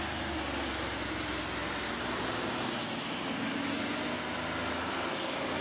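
Cars driving on a wet race track, a Porsche 911 and a BMW hatchback: a steady hiss of tyres through water on the tarmac over the hum of the engines. Near the end one engine's pitch rises slowly as a car accelerates out of the bend.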